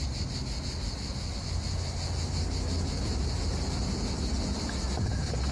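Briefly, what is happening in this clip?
Insects chirping steadily in a high, rapidly pulsing band over a low outdoor rumble.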